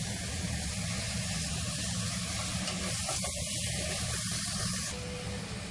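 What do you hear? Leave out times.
Steady hiss of squash cooking in a stainless steel pot on a stove burner, over a low steady hum.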